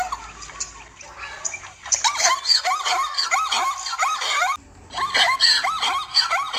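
Zebra calling: a quick series of short, high calls that rise and fall in pitch, in runs broken by brief pauses about one and a half and four and a half seconds in.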